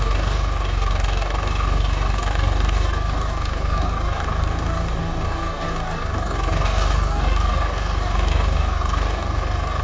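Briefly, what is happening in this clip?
Swaraj 744 FE tractor's three-cylinder diesel engine running steadily as it pulls a nine-tine cultivator through the soil.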